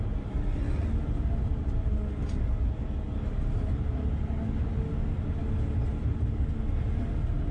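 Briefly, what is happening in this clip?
Caterpillar 120K motor grader's diesel engine running in the cab, its revs rising and falling as the machine works and manoeuvres.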